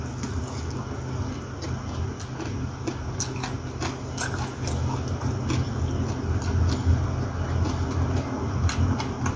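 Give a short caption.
Close-miked chewing and biting of someone eating, with scattered small clicks and taps. A steady low hum runs underneath.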